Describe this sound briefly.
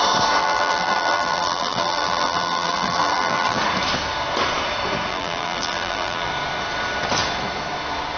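Electric heat gun blowing steadily, heating vinyl wrap film to soften it so it can be stretched around a corner.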